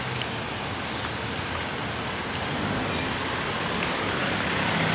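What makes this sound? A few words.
traffic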